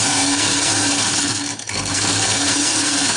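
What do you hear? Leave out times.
Butterfly sewing machine running with its bobbin winder engaged, filling a bobbin with thread. There are three short runs.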